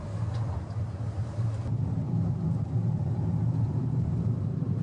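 Steady low engine and road rumble heard inside the cabin of a non-turbo Suzuki Spacia Custom kei car while it is being driven. About two seconds in the sound changes abruptly at a cut, and the rumble is a little stronger afterwards.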